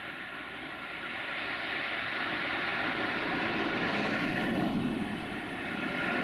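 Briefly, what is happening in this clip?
Sulzer diesel engine of a 060-DA (LDE2100) locomotive running hard under load with a freight train.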